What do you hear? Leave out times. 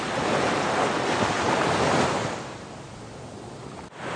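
Small waves washing onto the shore, the surf noise swelling and fading, with wind on the microphone.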